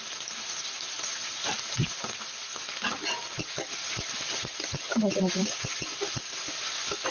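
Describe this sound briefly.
Chopped onions, tomato and green chilli sizzling in hot oil in a kadai, as the base for aloo bharta. A steel spatula scrapes and clicks against the pan as they are stirred.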